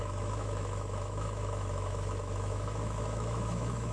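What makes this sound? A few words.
engine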